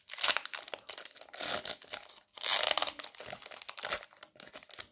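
Foil Pokémon GO booster pack wrapper torn open by hand and crinkled, in several short rips and rustles, the loudest about two and a half to three seconds in.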